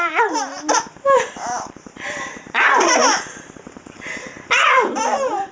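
A baby laughing in several bursts of high, gliding peals, loudest about two and a half seconds in and again near the end.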